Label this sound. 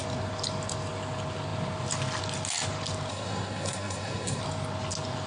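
cutlery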